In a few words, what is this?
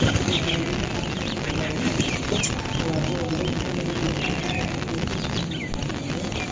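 pigeon wings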